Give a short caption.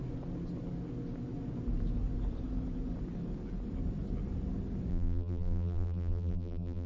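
A steady, loud low rumble with muffled, unintelligible voice-like sounds over it.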